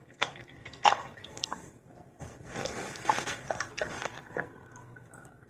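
Water splashing and dripping as a hand swishes small squishy rubber toys around in a sink of water: irregular splashes and drips, a little louder about a second in and again around three seconds.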